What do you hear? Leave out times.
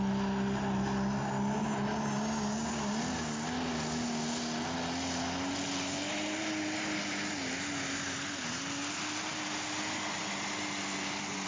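Super Stock diesel pulling truck's engine running at full throttle under the load of the sled.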